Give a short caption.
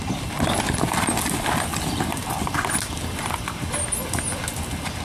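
Hoofbeats of a ridden horse moving at canter and trot in a sand arena.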